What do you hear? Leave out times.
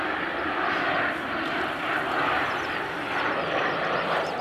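Twin jet engines of a Boeing 737 airliner on final approach to land, a steady jet noise that grows louder and uneven as the plane passes close.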